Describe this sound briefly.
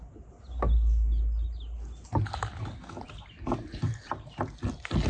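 Ducklings peeping.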